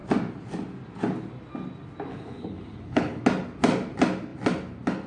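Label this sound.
knife chopping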